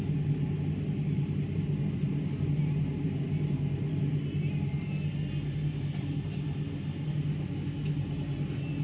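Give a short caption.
Steady low hum and rumble inside an airliner cabin on the ground, with a few faint clicks.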